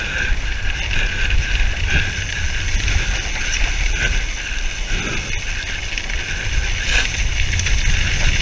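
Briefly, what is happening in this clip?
Mountain bike descending a dirt and gravel forest trail at speed, heard from a camera on the rider: steady wind rumble on the microphone and tyre roll, with scattered knocks and rattles from the bike over the rough ground.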